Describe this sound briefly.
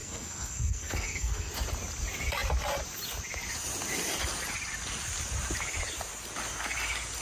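Insects chirring steadily in an even, high-pitched drone.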